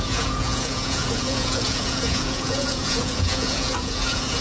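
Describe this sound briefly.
Shredded potatoes sizzling in a nonstick frying pan as a wooden spatula stirs and scrapes them, with irregular light knocks of the spatula against the pan.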